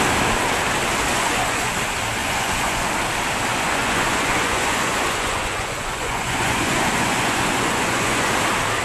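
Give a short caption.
Sea waves washing on a shore: a steady rushing that swells and eases in loudness.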